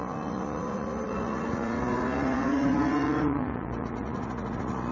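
A 50cc two-stroke motorcycle engine pulls under acceleration, its note rising steadily. About three and a half seconds in the pitch drops quickly, and the engine runs on at a steady lower note.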